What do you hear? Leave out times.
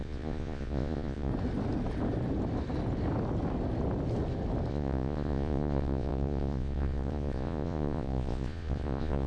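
Steady, deep rush of wind buffeting a moving GoPro's microphone.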